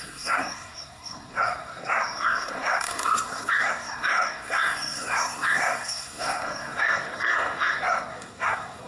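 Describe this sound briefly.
A dog barking and yipping repeatedly in bursts of short, high calls, with brief pauses between the bursts.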